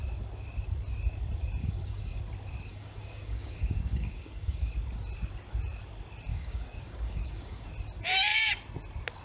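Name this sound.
owl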